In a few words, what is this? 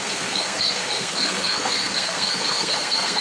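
frog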